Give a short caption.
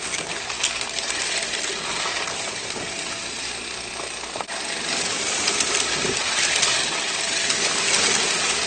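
Shark stick vacuum running steadily on carpet, sucking up confetti that clicks and rattles into the clear dust bin.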